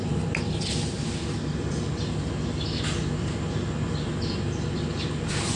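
A single sharp plastic click about half a second in: the blue cable connector of the solar street light snapping home. Steady low background noise runs underneath.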